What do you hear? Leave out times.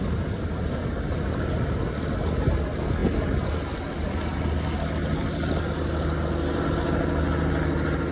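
Motorised boat engine running steadily with a low hum.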